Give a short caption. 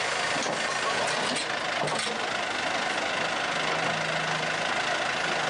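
JCB 3CX backhoe loader's diesel engine running steadily while its hydraulics are worked, with a few short knocks.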